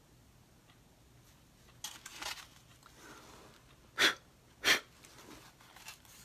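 Breath sounds close to the microphone: a few soft breaths, then two short, sharp puffs of air about half a second apart.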